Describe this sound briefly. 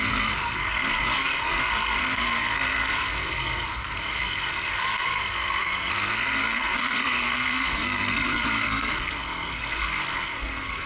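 Yamaha dirt bike engine running under load on a dirt trail.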